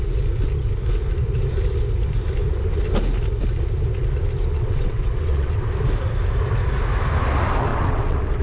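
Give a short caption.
Steady wind rumble on the microphone of a bike-mounted camera, with tyre noise from a bicycle rolling on tarmac.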